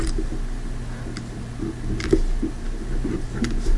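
A few faint, scattered clicks and taps of a stylus on a drawing tablet while writing, over a low steady hum.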